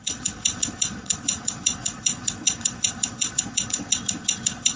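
Computer mouse clicking in a quick, even run, about five clicks a second.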